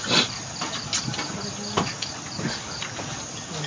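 People eating with their hands from bowls: a few short smacks and clicks of chewing and of fingers and food against the dishes. Under them an insect trills steadily in even pulses.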